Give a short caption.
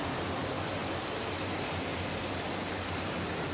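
Floodwater rushing through an overflowing dam spillway: a steady, loud rush of water with no let-up.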